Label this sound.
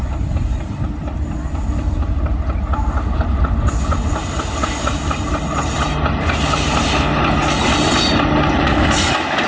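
diesel train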